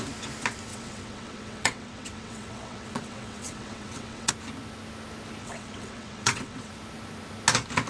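Sparse, irregular small clicks and taps as gloved fingers work the ribbon-cable connector latches and plastic parts of an opened Nikon D90 camera body, over a faint steady hum. A quick double click near the end is the loudest.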